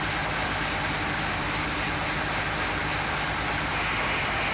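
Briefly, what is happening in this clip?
Vertical band sawmill running steadily, its blade sawing lengthwise through a log on the carriage. The loud, even noise shifts in tone a few times along the way.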